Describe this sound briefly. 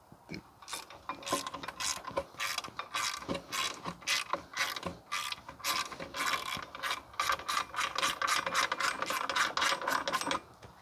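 Hand ratchet wrench clicking as bolts are turned, in three runs with short pauses between.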